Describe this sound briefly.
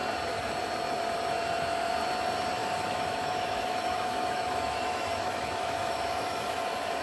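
Roanow cordless stick vacuum running, a steady high whine over rushing air.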